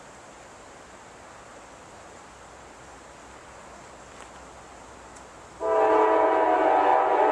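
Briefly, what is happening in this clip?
Diesel locomotive air horn of an approaching Norfolk Southern freight train, sounding several tones at once in one long blast for the grade crossing.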